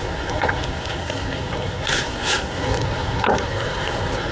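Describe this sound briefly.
Dry water reed thatch rustling and crackling as bundles are handled and pressed into place.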